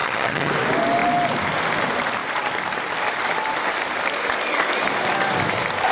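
Audience applauding steadily, with a few brief calls rising over the clapping and one longer call near the end.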